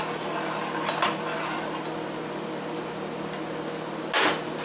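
Metal spoon stirring pasta in a stainless steel pot: a few light clinks against the pot in the first two seconds, then a louder clank about four seconds in as the spoon strikes the pot.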